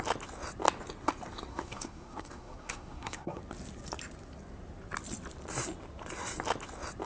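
A man biting and chewing a spiced chicken leg piece, heard close. There are irregular crunches and mouth clicks, several a second.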